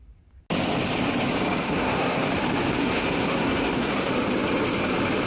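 Engine-driven maize sheller running under load while cobs are fed through it, a dense, steady mechanical rattle. The noise cuts in abruptly under half a second in, after a brief near-quiet gap.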